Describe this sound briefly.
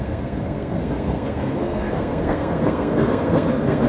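Freight cars of a long CSX manifest train (boxcars, tank cars and covered hoppers) rolling past close by: a steady rumble of steel wheels on the rails, with a run of clicking as the wheels pass.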